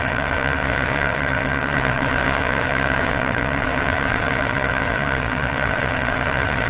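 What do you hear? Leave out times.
Massey Ferguson 500 combine harvester with its 94-horsepower engine running while it works in the field.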